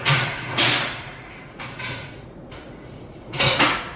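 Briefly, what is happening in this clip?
Stainless steel parts of an Anvil Foundry all-in-one brewing kettle being handled: the lid and the grain basket knocking and clattering against the kettle.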